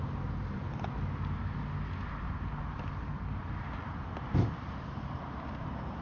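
Steady low outdoor background rumble with a faint hum, and a single thump about four seconds in.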